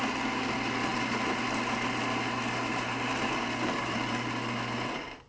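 Gaggia Babila's built-in coffee grinder grinding whole beans for a shot: a steady motor whir over a low hum. It stops abruptly about five seconds in.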